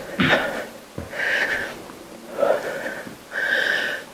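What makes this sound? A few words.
breathing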